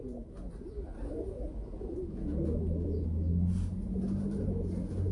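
Caged domestic pigeons cooing, a jumble of low, wavering coos. A low steady hum joins in about two seconds in.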